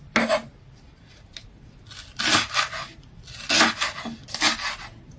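A kitchen knife chopping green onions on a cutting board: short, sharp cuts at an irregular pace, a few a second, with brief pauses between runs.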